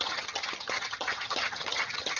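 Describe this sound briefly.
Scattered applause.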